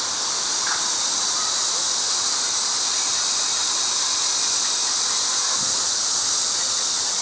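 A chorus of insects droning steadily in a high, even hiss.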